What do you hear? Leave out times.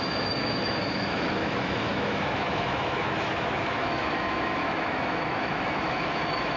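Steady machine-shop noise of a CNC spiral bevel gear cutting machine, its cutter head cutting a gear under coolant spray.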